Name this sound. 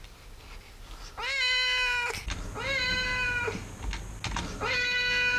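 cat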